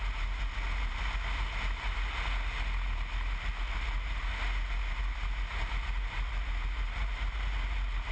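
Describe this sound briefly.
Steady wind rush and low rumble on a helmet camera's microphone while riding a BMW R1200GS boxer-twin motorcycle at road speed, with no change in pace.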